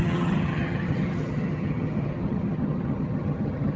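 Steady engine and road noise inside a moving car's cabin: an even low rumble with hiss.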